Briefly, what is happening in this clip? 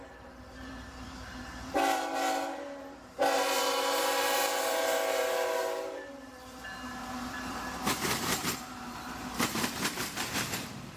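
A CSX intermodal freight train at a grade crossing: the locomotive horn sounds three blasts, a long one, a shorter one and another long one.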